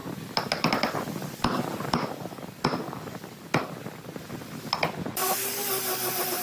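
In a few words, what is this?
power tool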